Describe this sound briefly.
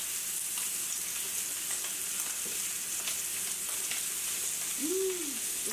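Thinly sliced meat sizzling and frying on a grill pan over a portable tabletop stove: a steady, even hiss with many small crackles.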